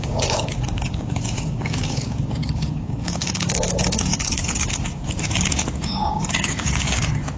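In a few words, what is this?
handling noise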